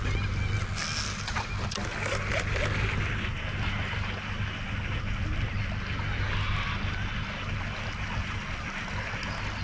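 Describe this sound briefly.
Waterfowl honking, with other birds calling, over a faint steady low hum.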